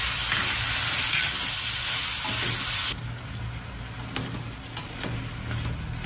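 Green beans and carrot strips sizzling in hot oil in a stainless steel wok as they are stir-fried. About two and a half seconds in, the sizzle drops sharply to a quieter frying hiss, with a few sharp clicks of chopsticks against the wok.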